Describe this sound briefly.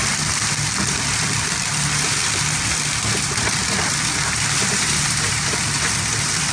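Eggs and garlic sizzling and crackling in hot rice bran oil in a nonstick frying pan while a spatula scrambles them.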